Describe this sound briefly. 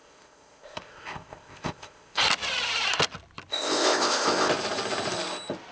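DeWalt cordless drill running in several short bursts, driving screws to mount cabinet-door hinges.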